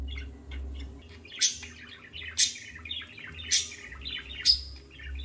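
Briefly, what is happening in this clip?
Pet budgerigars chirping and chattering in short bursts, with sharp clicks scattered among the calls.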